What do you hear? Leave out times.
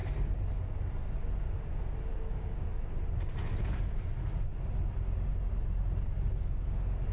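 Interior of a Volvo B5LH Wright Gemini 3 hybrid double-decker bus under way, heard on the upper deck: a steady low rumble from the drivetrain and the road.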